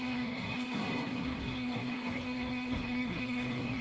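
Hydraulic press pump and motor running with a steady whine as the press's ram lifts off the crushed firecrackers.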